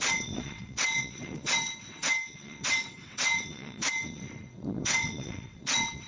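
Winchester Model 63 .22 LR semi-automatic rifle fired in a quick string, about nine shots at roughly one and a half a second with one short pause partway through. Each crack carries a brief metallic ring.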